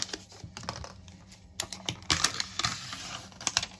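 Thin clear plastic snap-on lid being pried off a round deli tub: a run of sharp clicks and crackles of flexing plastic, thickest for about a second just past the middle as the lid comes free.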